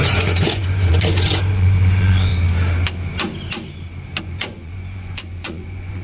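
Steel spanner clinking and ratcheting against the cover bolts of a Massey Ferguson MF 188's hydraulic housing: a quick run of clinks at first, then about seven separate sharp metal clicks, over a steady low engine hum.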